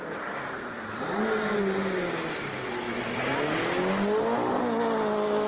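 Rally car engine revving hard, its pitch rising and falling, then climbing to a high steady note about four and a half seconds in.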